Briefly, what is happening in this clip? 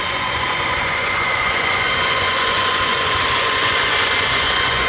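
Feeler drill press running under power, its electric motor and spindle drive giving a steady whine.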